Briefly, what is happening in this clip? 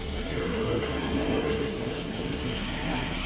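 Camper van driving in wind and rain: a steady, loud low rumble of engine and road, with a constant rushing wind-and-rain noise over it.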